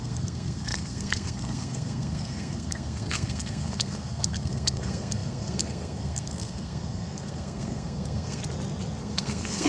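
Baby monkey chewing and sucking on a small green fruit close to the microphone: irregular wet mouth clicks over a low steady hum.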